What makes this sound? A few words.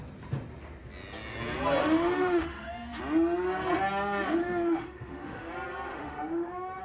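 calf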